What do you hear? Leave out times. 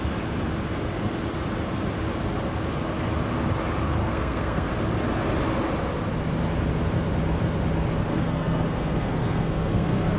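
Street traffic with Volvo B5LH hybrid double-decker buses running past. A steady engine hum rises and falls over the traffic noise.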